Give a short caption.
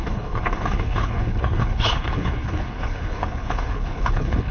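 Steady low rumble of wind and rolling noise from a bicycle ride on a concrete path, picked up by a camera mounted on the moving bike, with a few brief clicks scattered through.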